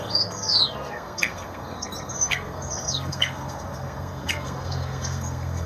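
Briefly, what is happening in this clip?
Many small birds chirping.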